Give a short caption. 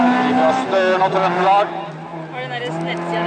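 Hatchback race car's engine revved hard up a loose hill course, its pitch climbing and dropping again and again with gear changes and lifts through the corners, with tyre noise on the loose surface.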